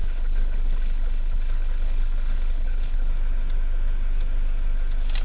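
Camper van engine idling while the vehicle waits at a junction, a steady low rumble heard from inside the cab, with a few light clicks near the end.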